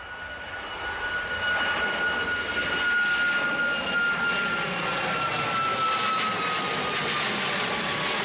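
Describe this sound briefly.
Boeing 737 MAX 8 with CFM LEAP-1B engines at take-off thrust, climbing out past overhead.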